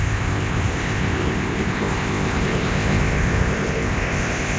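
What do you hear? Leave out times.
Steady road traffic.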